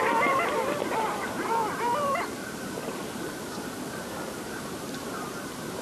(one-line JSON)
{"title": "Seabirds taking over the bay from ice: Kaberneeme, Estonia", "date": "2011-04-18 14:53:00", "description": "Winter gone from everywhere else, islets of ice still dominate the bay at this southern coast of the Bay of Finland. Birds are loudly taking over, however, on this sunny windless late April evening.", "latitude": "59.51", "longitude": "25.29", "altitude": "3", "timezone": "Europe/Tallinn"}